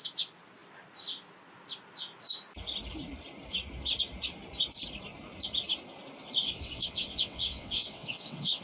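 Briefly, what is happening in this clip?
Eurasian tree sparrows chirping.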